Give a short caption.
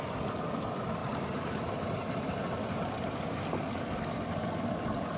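Water running steadily from a hose into a plastic cattle trough, a continuous rushing noise.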